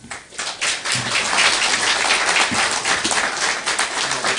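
Audience applauding, a dense patter of many hands clapping that starts about a third of a second in.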